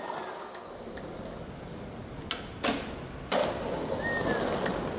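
Skateboard wheels rolling over street paving, with three sharp clacks of the board about two and a half, three and three and a half seconds in, the last the loudest.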